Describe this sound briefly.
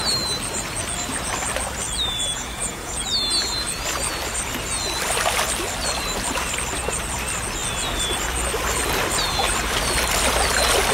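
Outdoor ambience: small birds chirping with many short, falling calls over a steady, pulsing high insect trill.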